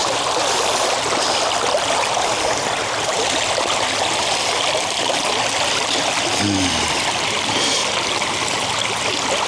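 Shallow creek water trickling and burbling steadily over stones, with a short low-pitched sound about six and a half seconds in.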